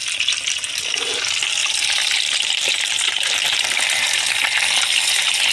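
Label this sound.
frying fish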